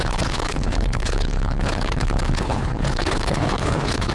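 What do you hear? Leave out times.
Loud, steady rushing noise of a moving vehicle, with wind and road noise on a dashcam microphone close to overloading.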